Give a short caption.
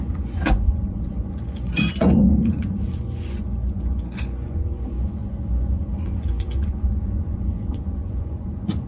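Scattered metal clicks and clinks of a torque wrench and socket being handled on the vibration dampener bolt.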